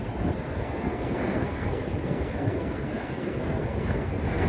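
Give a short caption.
Heavy surf crashing against rock riprap.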